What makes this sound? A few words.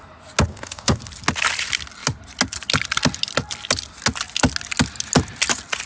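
ice chipping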